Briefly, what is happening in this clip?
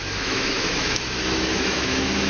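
Diesel engine of a Mercedes-Benz-chassis Mascarello Gran Via city bus running under load, heard from inside near the driver's seat.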